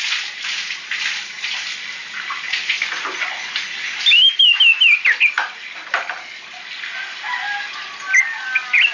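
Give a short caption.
Orange-headed thrush singing: about five loud phrases of quick, varied whistled notes, with a steady hiss between the phrases.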